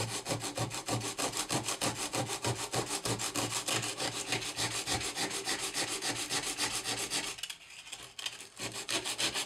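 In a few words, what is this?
sandpaper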